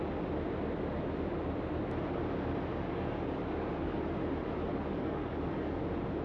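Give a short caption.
Steady rushing of wind and sea on a ferry's open deck, over a low steady hum from the ship's engines.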